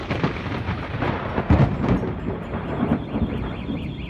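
A thunderclap: a loud crackling rumble that starts suddenly, is loudest about two seconds in, and trails off.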